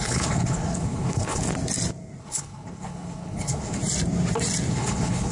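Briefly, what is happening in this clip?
Filleting knife scraping and clicking along a yellowtail's backbone as the fillet is cut away from the spine, over a steady low hum.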